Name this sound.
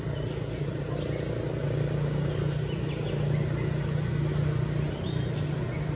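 vehicle engine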